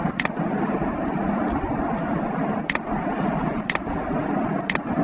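Computer mouse clicking: one sharp click shortly after the start, then three more about a second apart, over a steady background hiss.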